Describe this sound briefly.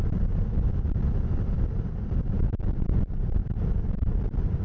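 Heavy surf breaking on the shore, a loud, steady low rumble that never lets up.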